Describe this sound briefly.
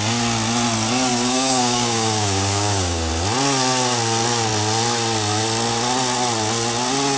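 Two-stroke chainsaw cutting through a thick log, its engine pitch wavering as the chain works in the wood.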